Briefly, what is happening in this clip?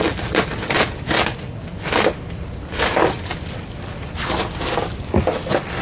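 Thin clear plastic bag crinkling and rustling in irregular bursts as a bagged plastic part is handled.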